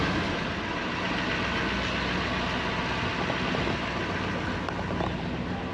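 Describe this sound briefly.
A vehicle's engine running under a steady rushing noise.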